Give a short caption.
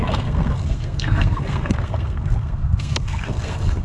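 Water swishing and trickling along a pirogue's hull as it glides after a single stroke, with short splashes and a low rumble underneath.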